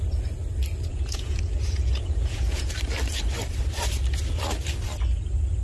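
Close handling noise: irregular rustling, scraping and clicking as hands bait a hook and take up a fishing rod, over a steady low rumble.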